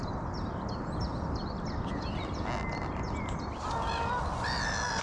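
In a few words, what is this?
goose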